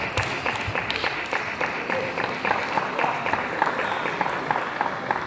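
Spectators applauding, with many separate claps standing out over a steady hiss.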